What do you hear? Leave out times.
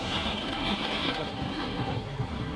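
IC125 High Speed Train pulling out and rumbling slowly past.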